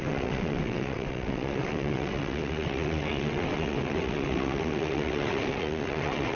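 Running sound heard inside a Yokohama Municipal Subway 3000R-series car, DeHa 3453, travelling between stations: a steady rumble of wheels and traction equipment with a steady hum.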